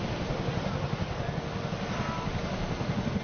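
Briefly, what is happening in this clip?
Military rotorcraft flying, a loud, steady rotor and turbine sound.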